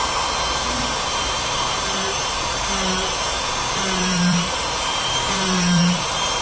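Handheld rotary tool spinning a sanding drum against EVA foam, grinding a bevel into the edge: a steady high whine, with a lower tone that comes and goes in short spells from about one and a half seconds in.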